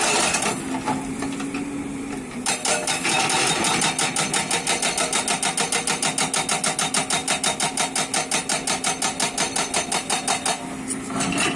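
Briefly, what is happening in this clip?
Hydraulic rock breaker on a JCB tracked excavator hammering rock in a fast, even stream of blows, over the excavator's running engine.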